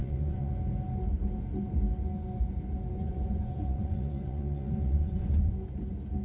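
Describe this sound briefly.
Road vehicle driving over a bridge, its engine and tyre rumble heard from inside the vehicle.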